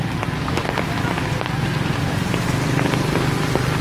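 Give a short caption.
Irregular drips and patters of rainwater falling from wet trees after rain, over a low steady hum.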